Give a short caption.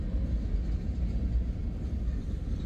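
Freight train cars of a mixed manifest rolling past close by: a steady low rumble of steel wheels on rail, with scattered clicks and clacks from wheels and couplers.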